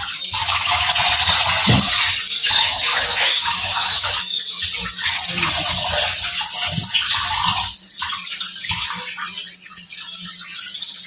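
Tap water running and splashing while raw fish pieces are washed under it, with one sharp knock about two seconds in.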